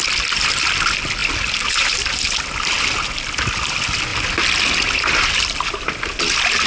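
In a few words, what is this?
water splashing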